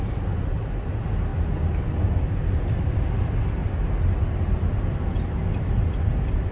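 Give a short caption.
Steady road noise inside a car cruising at highway speed: a low rumble of tyres and engine that does not change.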